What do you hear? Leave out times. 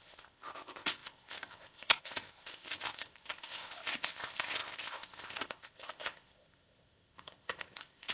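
A cardboard toy box being handled and opened.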